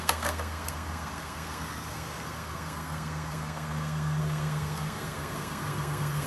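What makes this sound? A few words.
traffic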